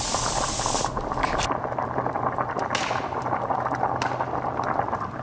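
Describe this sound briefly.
Stew bubbling in a pot, a dense steady bubbling with scattered light crackles.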